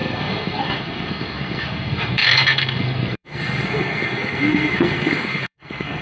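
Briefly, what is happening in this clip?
Steady hiss of a gas burner under a simmering, lidded aluminium pot.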